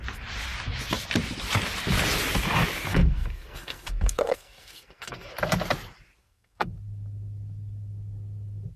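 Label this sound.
car engine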